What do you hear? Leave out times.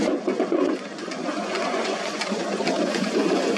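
Aerial fireworks going off.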